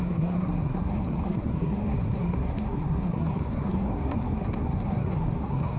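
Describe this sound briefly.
Motorboat engine running steadily as the boat cruises across open water.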